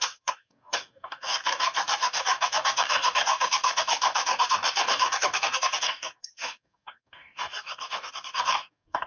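Rapid, even back-and-forth rubbing or scraping, about ten strokes a second, in one long steady run that breaks off into a few short scattered scrapes and then stops.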